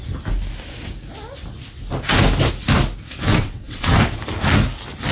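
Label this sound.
thump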